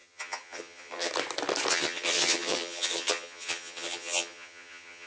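Plastic fish-snack treat packet crinkling and crackling as it is handled and opened, in a dense run of crackles that fades out about four seconds in.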